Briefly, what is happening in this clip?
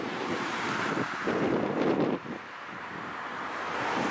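Wind buffeting the microphone over small waves washing up a sand-and-shingle beach.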